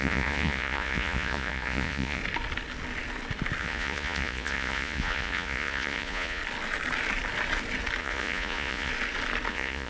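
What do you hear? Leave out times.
Specialized Epic 8 Evo mountain bike rolling along a dirt desert singletrack: a steady hiss of tyres on dirt and gravel with small knocks and rattles from the bike, while wind buffets the microphone in low gusts.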